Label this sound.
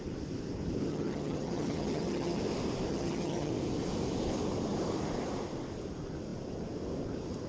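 ocean surf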